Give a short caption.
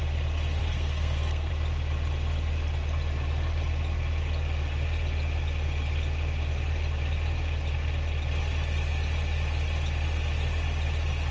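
Supercharged 6.2 L V8 of a 2009 Cadillac CTS-V idling steadily as a deep, even hum.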